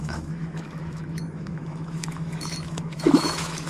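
A steady low hum with scattered light clicks, a short burst of high tones near the end, and one brief louder sound a little past three seconds in.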